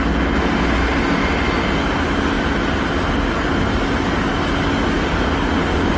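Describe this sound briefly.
Freight train hauled by a Class 66 diesel locomotive, with its two-stroke V12 engine running, passing slowly with covered steel-coil wagons rolling on the rails.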